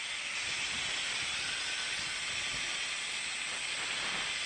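Handheld angle grinder running steadily, its disc grinding into the base of a concrete wall to cut the line for wall flashing. A loud, unbroken, high-pitched grinding hiss.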